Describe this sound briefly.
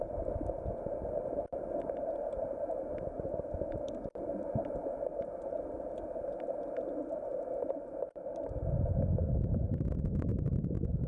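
Muffled underwater sound picked up by a camera in a waterproof housing: a steady drone.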